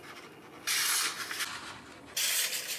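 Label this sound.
knife cutting paper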